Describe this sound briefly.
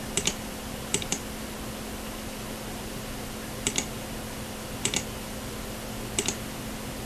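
Computer mouse button clicking.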